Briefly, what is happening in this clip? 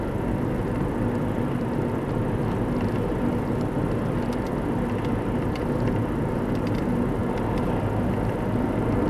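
Steady road and engine noise of a car cruising at a constant speed, heard from inside the cabin.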